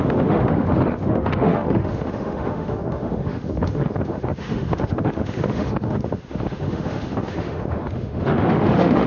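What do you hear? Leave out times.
Wind rushing over the microphone of a handheld phone as the skier glides down a piste, mixed with the scraping hiss of skis on snow.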